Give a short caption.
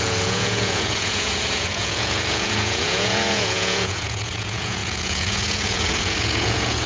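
Full-size stock demolition derby cars' engines running hard, several at once, revving up and falling back again and again as the cars ram each other.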